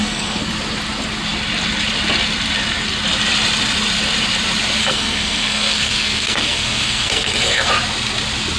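Small fish sizzling as they fry in hot oil in a steel kadai, stirred with a metal spatula. A few sharp clicks of the spatula on the pan come in the second half.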